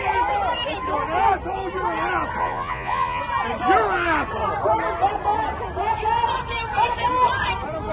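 Several voices talking and shouting over one another in a heated argument, one man yelling.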